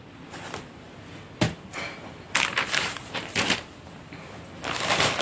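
Plastic shopping bags rustling and crinkling as they are handled, in several short bursts, with a single sharp knock a little under one and a half seconds in.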